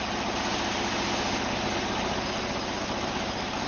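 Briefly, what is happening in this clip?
An engine running steadily at an even speed, with no change in pitch or load.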